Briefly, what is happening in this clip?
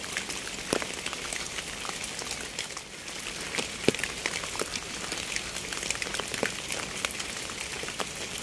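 Rain falling steadily: a soft, even hiss with many sharp, irregular taps of single drops striking close by.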